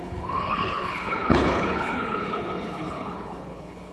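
A single thud about one and a half seconds in, echoing in a large sports hall, over a drawn-out voice.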